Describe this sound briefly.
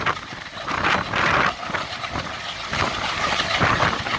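Passenger coach running along the line at speed, heard from its open doorway: a steady rumble of wheels on rail, with rushing air that swells and fades unevenly.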